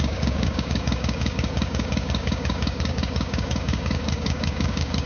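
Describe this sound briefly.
Power tiller engine running with a fast, even chugging.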